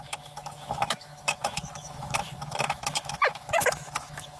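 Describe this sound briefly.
Small screwdriver working the screws out of a floppy drive's top cover, with screws tapped down on a wooden desk and the cover handled and lifted off: an irregular string of small metallic clicks, taps and scrapes.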